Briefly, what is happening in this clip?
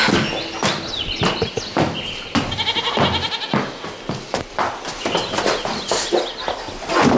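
Scattered light knocks and clicks of someone moving about and handling things.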